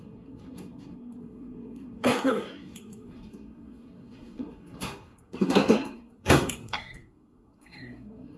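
A metal fork clatters and scrapes against a ceramic bowl several times, loudly, over a steady appliance hum that cuts out briefly near the end. There are a couple of short high beeps.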